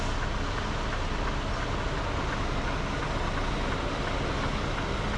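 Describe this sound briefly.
Semi truck running down the road, heard from inside the cab: steady engine drone with road and wind noise.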